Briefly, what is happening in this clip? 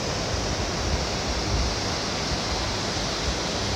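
Steady rushing of water spilling from the outlets below Toyomi Dam: a constant even hiss with an unsteady low rumble underneath.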